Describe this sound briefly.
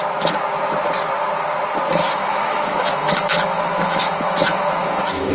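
Chef's knife slicing raw pork loin thin on a wooden cutting board: faint, scattered taps of the blade meeting the board.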